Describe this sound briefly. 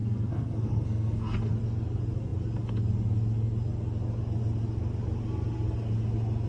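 Pickup truck engine idling with a steady low hum.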